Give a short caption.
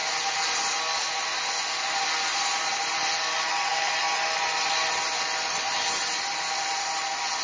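Electric belt grinder running, its sanding belt grinding a wooden knife handle pressed against it.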